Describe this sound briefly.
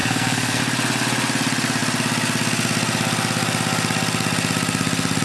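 Rebuilt Wisconsin AKN single-cylinder air-cooled engine on a Bolens Ridemaster garden tractor running steadily after its first start-up.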